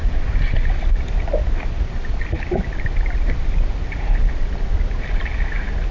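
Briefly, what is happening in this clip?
Water noise picked up by an underwater camera: a steady low rumble with patches of hiss that come and go, and a few faint clicks.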